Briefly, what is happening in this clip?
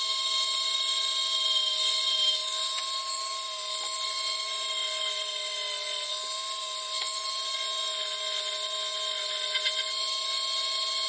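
Small handheld rotary tool with a fine drill bit running at high speed, drilling small holes in the edge of a plastic model hull: a steady, loud motor whine whose pitch wavers slightly now and then.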